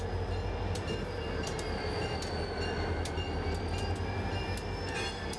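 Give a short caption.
Two diesel locomotives rolling slowly past, their engines running with a steady low drone. High, drawn-out wheel squeal wavers slowly over it, with scattered sharp clicks from the wheels on the rails.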